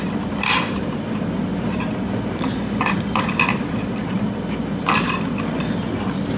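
Short scratchy strokes of writing or drawing, a dozen or so scattered through, over a steady low hum.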